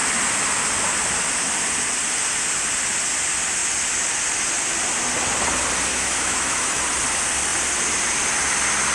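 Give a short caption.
Water spilling steadily over a series of low concrete weirs in a small river: a continuous rushing.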